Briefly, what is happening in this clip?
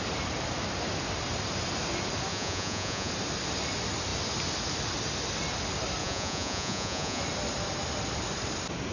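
Waterfall cascading down steep rock slabs: a steady rush of falling water.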